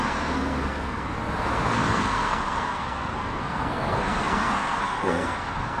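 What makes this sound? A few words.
car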